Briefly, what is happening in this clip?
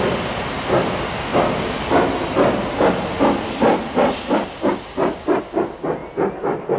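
Steam railway station sounds.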